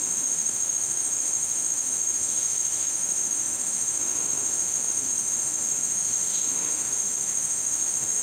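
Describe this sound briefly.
Steady high-pitched insect chorus, a continuous shrill trill, with a few faint short chirps scattered over it.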